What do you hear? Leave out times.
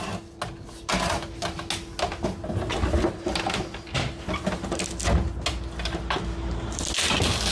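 Old rubber fridge door gasket being pulled out from behind the plastic door liner, its glued-in bead coming free in a run of irregular sharp clicks and snaps.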